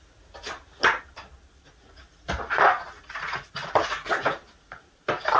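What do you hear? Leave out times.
Rustling and handling of a sheet of paper as it is fitted onto the open metal rings of a three-ring binder, in several short bursts.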